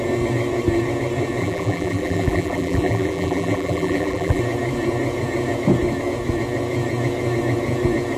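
Electric stand mixer running steadily, its dough hook kneading bread dough, a continuous motor hum with a fine pulsing whir. A single knock about six seconds in.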